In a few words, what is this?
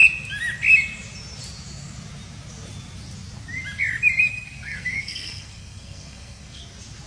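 bird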